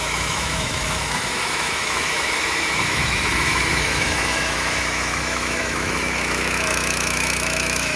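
SP-1100 walk-behind power tiller's 7.5 HP engine running steadily under load while its rotary tines churn dry soil, with a dense gritty noise from the blades over the engine note.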